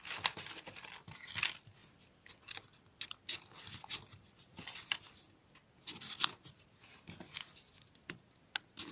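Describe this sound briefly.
Folded paper triangle modules of a 3D origami model being handled and slid into the pockets of the round below: short, irregular paper rustles and crinkles.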